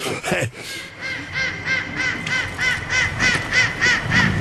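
A duck quacking in a rapid, even series of short calls, about three or four a second, starting about half a second in.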